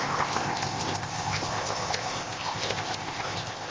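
Water splashing and sloshing along the hull where a sailfish is held alongside, over the low hum of the boat's idling twin 175 hp outboards. The hum fades near the end.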